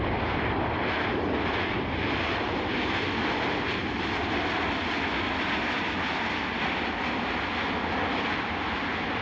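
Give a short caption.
Jet engines of a landing Boeing 737 airliner running on approach.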